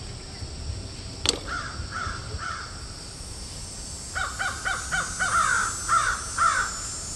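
Bird calling faintly: a few short calls about two seconds in, then a quick run of short repeated calls that gives way to several longer falling calls. A single faint click comes about one and a half seconds in.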